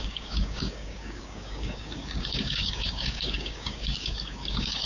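Computer keyboard typing: a few separate keystrokes, a pause of about a second, then quick runs of keystrokes.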